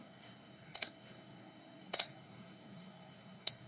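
Computer mouse clicking: a quick pair of clicks about a second in, another pair about two seconds in, and a single click near the end.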